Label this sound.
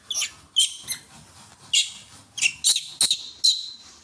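monkey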